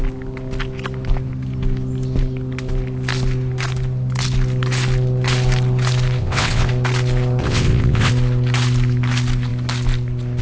walk with surprise, Šturmovci, Slovenia - moment
walk with surprise - rise of a partridge